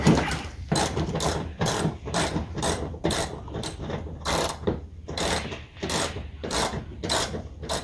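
Hand ratchet wrench clicking in quick, even back-and-forth strokes, about three a second, as a bolt is wound out.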